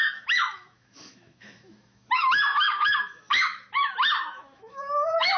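Schnauzer puppy 'singing': high-pitched, wavering howls and yips in three bouts with short pauses between.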